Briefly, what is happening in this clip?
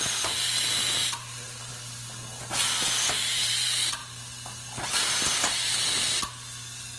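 Vibratory bowl feeder of an automatic-feed screwdriver system humming steadily.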